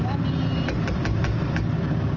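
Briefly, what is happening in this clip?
Loud, steady low mechanical rumble, with faint voices underneath.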